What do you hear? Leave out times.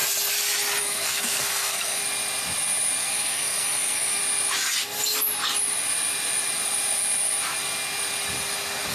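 Hoover PurePower Enigma cylinder vacuum cleaner's motor running with a steady hum and a high whine.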